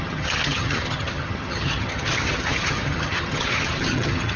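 Foil snack bag of peanut puffs crinkling and rustling in spurts of small crackles as it is handled and a hand reaches in, with a dull low bump near the end.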